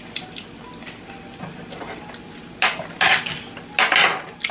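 Glass gravy bowl and eating utensils being handled: a handful of sharp clinks and knocks, most of them bunched between about two and a half and four seconds in, with one more near the end.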